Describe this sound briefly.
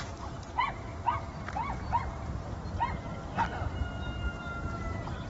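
Footsteps of a person and a dog on asphalt.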